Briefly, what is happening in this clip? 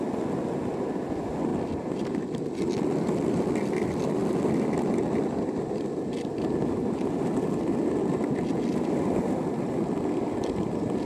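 Skateboard wheels rolling over street asphalt: a steady, coarse rumble.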